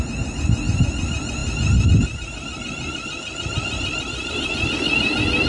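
Class 360 Siemens Desiro electric multiple unit pulling away, its traction equipment giving a high whine of several tones that keep sliding upward and grow louder. Low rumbling gusts come through underneath, strongest about one and a half seconds in.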